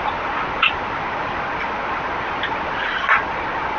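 Eating sounds: two sharp clicks, one about half a second in and a louder one past halfway, over a steady hiss.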